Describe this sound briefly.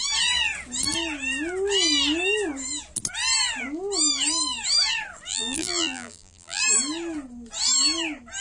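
Week-old kittens mewing continuously.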